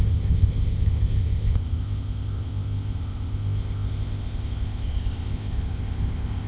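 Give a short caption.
Car engine idling, a low steady running sound with a pulsing beat, likely the supercharged V8 of a Dodge Charger Hellcat.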